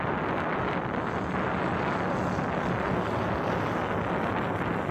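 Steady rushing wind on the microphone mixed with the drone of jet ski engines out on the water, with no single sharp event.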